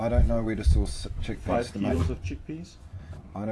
neoscenes: preparing for the ADA food
Wanganui East, New Zealand, 6 December 2010, 20:22